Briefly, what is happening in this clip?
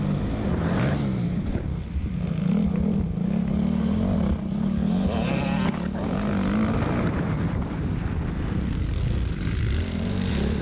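Motocross bike engine at race pace, heard close from the bike itself, its revs rising and falling repeatedly as the rider accelerates, shifts and backs off.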